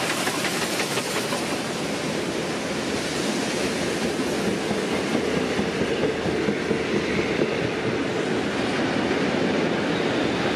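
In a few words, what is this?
steam train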